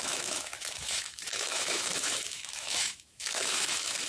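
Strip of small plastic sachets of diamond-painting drills crinkling as it is handled and unfolded, with a short break a little over three seconds in.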